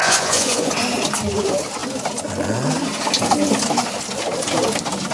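Homing pigeons cooing in a wooden loft: low, rolling coos that rise and fall, with scattered small clicks and rustles over them.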